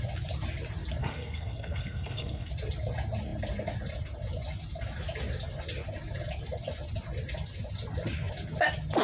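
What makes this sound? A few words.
sneeze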